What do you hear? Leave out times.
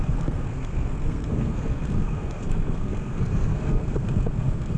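Mountain bike riding fast down a loose gravel road: wind buffeting the camera's microphone over the steady rush of the tyres on the gravel, with short knocks and rattles of the bike over bumps.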